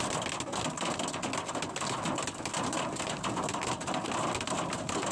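Hail mixed with rain hitting a vehicle's windshield and body, heard from inside the vehicle: a loud, dense, unbroken clatter of impacts.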